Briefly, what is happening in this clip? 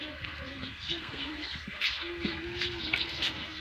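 Birds chirping, many short repeated chirps.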